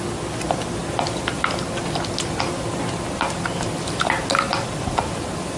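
Silicone spatula stirring a thick cream cheese and egg yolk batter in a glass bowl: irregular light clicks and wet ticks, about a dozen, clustered between about a half and five seconds in, over a faint steady hum.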